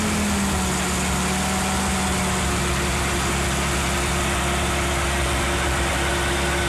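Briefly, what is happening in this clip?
The engine of a Navy Valentine Welder–converted Jeep CJ3A auxiliary power unit idling steadily, its speed wavering slightly a few times.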